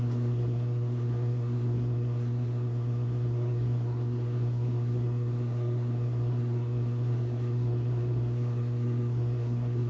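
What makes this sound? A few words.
hum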